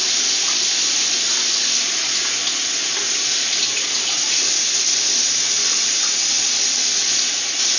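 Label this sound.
water tap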